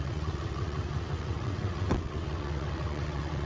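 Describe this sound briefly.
6.7-litre Cummins inline-six turbo diesel idling steadily.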